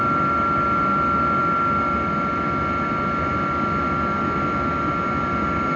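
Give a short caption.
Helicopter cabin noise in flight.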